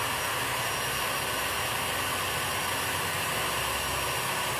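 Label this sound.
drill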